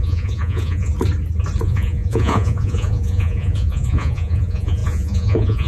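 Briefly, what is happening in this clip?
Light clicks and taps as hands handle a lithium cell battery pack and fit its wired BMS board.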